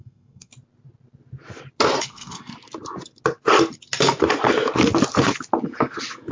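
A sealed box of 2014-15 SP Game Used hockey cards being unwrapped by hand: crinkling and tearing of its wrapping in quick, uneven strokes, starting about two seconds in.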